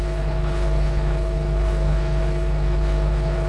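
Steady electrical mains hum with several steady higher tones above it, and a faint click about a second and a quarter in.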